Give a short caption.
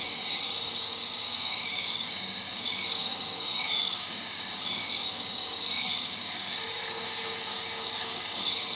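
Belt grinder running, its abrasive belt sanding a wooden axe handle: a steady motor whine over the hiss of sanding, changing abruptly a few times.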